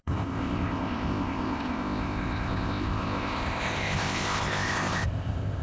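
Motor vehicle on the road: engine hum with tyre and road noise. It starts suddenly about half a second in, after a brief dropout, grows louder over about five seconds and cuts off suddenly near the end, with quieter street traffic before and after.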